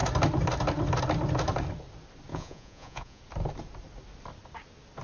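Domestic sewing machine stitching at speed, with a fast, even rattle, for about two seconds: a few reverse stitches to lock the start of the seam. It then stops, with a few light clicks, and starts stitching again just before the end.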